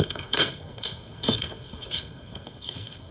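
Sheets of patterned paper being handled and cut to size: a series of short paper rustles and clicks, the loudest about half a second in.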